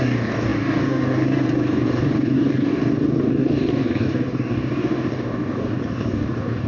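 Small single-cylinder dual-sport motorcycle engine running steadily under way, dipping slightly in pitch about half a second in.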